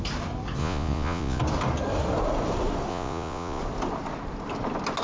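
Stockholm metro train's sliding doors opening, with one sharp clunk about one and a half seconds in followed by a noisier stretch, over the steady background of the stopped train.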